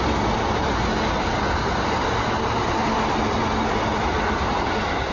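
Electric commuter train running along the tracks, a steady rumble of wheels on rail and running gear that falls away sharply at the very end.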